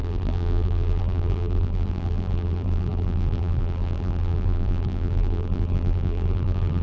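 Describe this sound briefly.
Steady low rumble of wind and road noise on a moving bicycle.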